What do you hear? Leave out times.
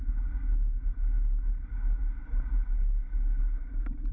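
Mountain bike riding down a dirt singletrack, heard from a camera on the bike: a constant, loud, low rumble of wind and tyre-and-trail vibration.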